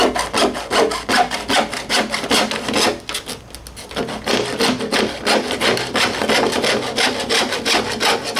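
Hacksaw cutting through a 10 cm PVC pipe in fast, even back-and-forth strokes, about five a second. The sawing pauses briefly about three and a half seconds in, then resumes.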